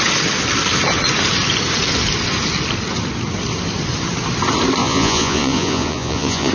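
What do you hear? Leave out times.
Dry dead branches being dragged and broken over gravelly, leaf-strewn ground: a steady rustling scrape with a few faint cracks.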